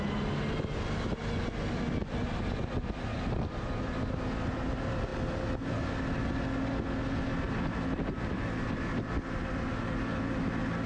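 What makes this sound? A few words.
snowmobile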